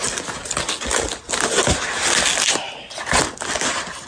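A cardboard shipping box pulled open by hand: cardboard and packing tape crinkling and tearing in a run of irregular crackles, with the sharpest ones a little under two seconds in and near the end.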